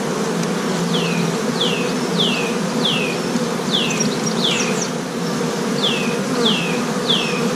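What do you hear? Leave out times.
Honeybees of an opened hive buzzing in a steady hum as the brood frames are inspected. Over it come runs of three to five short, high, falling chirps, several times.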